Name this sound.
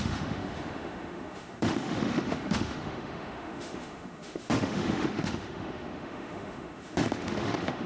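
firework cake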